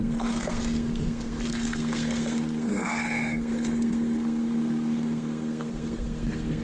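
Small male bass, hooked on a soft plastic, splashing at the surface as it is reeled up to the boat, over a steady low hum.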